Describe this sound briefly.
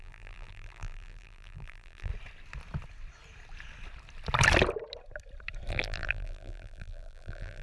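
Sea water sloshing and gurgling against a camera bobbing at the surface while snorkeling, going under and breaking the surface, with a few sharp splashes.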